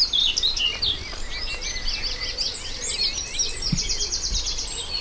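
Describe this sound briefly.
Dawn chorus of many songbirds singing and calling at once: dense chirps, whistles and rapid trills, over a low rumble.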